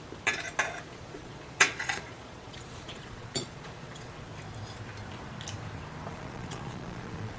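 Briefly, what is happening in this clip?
A fork clinking and scraping against a dinner plate while cutting up food, about six short clicks in the first two-thirds, two of them louder.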